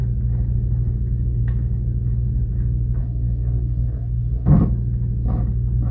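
Small clicks and scrapes of an Allen key turning the steel cover bolts on a boiler heat exchanger, over a steady low hum. One louder knock comes about four and a half seconds in, followed by a quick run of ticks.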